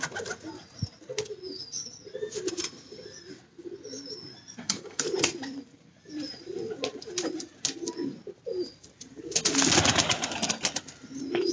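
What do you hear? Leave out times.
Domestic high-flyer pigeons cooing over and over in a loft.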